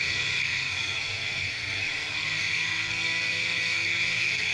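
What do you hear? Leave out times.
Snowmobile engine running at trail speed, its pitch drifting gently up and down over a steady hiss.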